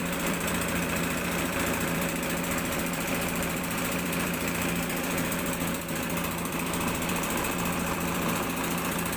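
Fishing boat's engine running steadily, a constant drone that holds the same pitch throughout.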